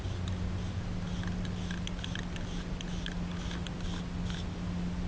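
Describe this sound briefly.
Aerosol spray-paint can spraying cream paint onto a wire mesh face mask, a hiss in short spurts. Scattered sharp clicks and a steady low hum run underneath.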